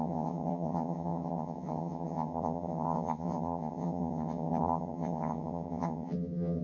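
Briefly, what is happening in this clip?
Muffled underwater sound picked up by a 360 camera below the surface: a steady low rushing noise with many scattered sharp clicks.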